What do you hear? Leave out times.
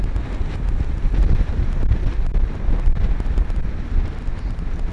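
Wind buffeting the microphone of a camera on a moving road bicycle: a loud, uneven rumble that rises and falls.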